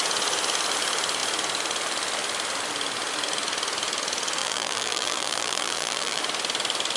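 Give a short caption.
Fishing boats' engines running under a steady wash of sea and wind noise.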